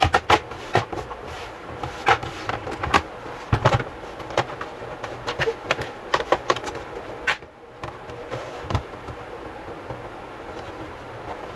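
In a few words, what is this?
laptop cover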